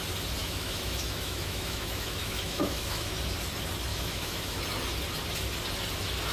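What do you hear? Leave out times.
Food sizzling in a frying pan on a gas stove, a steady hiss.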